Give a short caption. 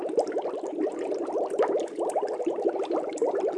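Steady bubbling of air bubbles in water: a dense, unbroken stream of quick little rising blips.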